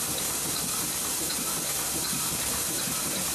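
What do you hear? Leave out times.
Stuart Twin Victoria model twin-cylinder steam engine running steadily on compressed air.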